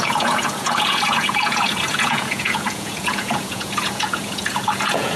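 Water from a garden hose splashing and trickling into a plastic watering can in small, irregular splashes: the first water coming through from the pump.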